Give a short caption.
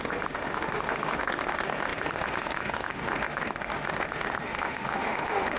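Crowd of spectators applauding.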